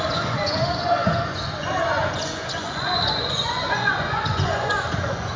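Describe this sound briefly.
Basketballs bouncing on a hardwood gym floor during a game, with the voices of players and spectators in the gym.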